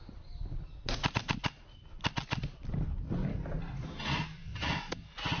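Airsoft guns firing: a quick string of sharp shots about a second in, another short string just after two seconds, then a few single shots near the end.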